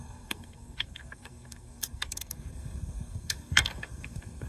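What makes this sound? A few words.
ratchet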